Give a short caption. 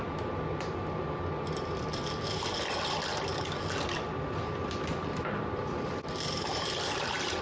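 Kitchen work sounds: water running or pouring in two short spells.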